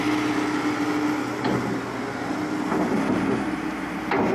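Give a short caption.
Cat 312BL hydraulic excavator's diesel engine running steadily. A few sharp knocks sound over it.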